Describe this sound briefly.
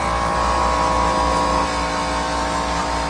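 Steady low hum with several steady tones above it, unchanging throughout.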